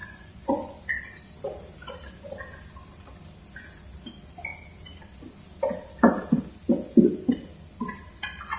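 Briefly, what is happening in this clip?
Clams in their shells being stir-fried with a spatula in a frying pan.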